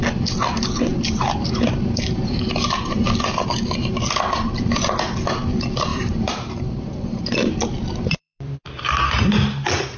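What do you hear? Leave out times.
Hard clear ice being bitten and chewed.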